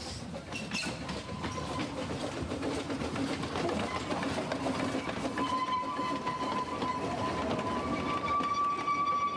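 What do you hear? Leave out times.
Narrow-gauge steam train approaching and passing close by, growing steadily louder, its wheels clicking over the rail joints.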